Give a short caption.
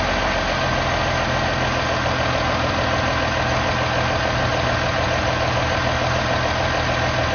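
2007 BMW X3 3.0si's straight-six engine idling steadily after a fix meant to make it idle better.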